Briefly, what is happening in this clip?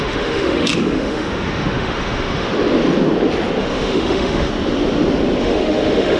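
Surf washing and breaking on a sandy beach, with wind buffeting the microphone.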